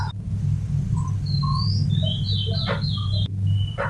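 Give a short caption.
Small birds chirping: several short rising chirps and quick runs of repeated high notes, with a few clicks. Under them, a steady low rumble from a pot of chicken boiling hard.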